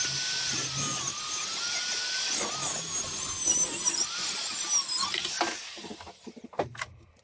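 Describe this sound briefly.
Corded rotary tool with a cutting disc cutting through stainless steel cutlery held in a vise: a high motor whine that wavers and dips in pitch as the disc bites, over a hissing grind of metal.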